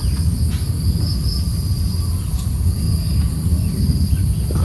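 Insects trilling steadily in a high-pitched background chorus, over a low steady rumble.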